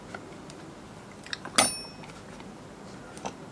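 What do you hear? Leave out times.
Scattered small clicks and taps of plastic and metal as a Kindle's inner assembly is pried and eased out of its case with a pry tool.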